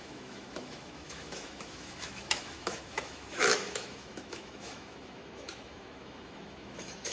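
Cooking sounds at a wood-fired clay stove with an iron kadai: scattered light clicks and knocks over a steady low background, with a short louder noise about three and a half seconds in and another near the end.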